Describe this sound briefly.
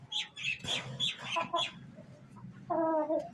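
Aseel chickens clucking.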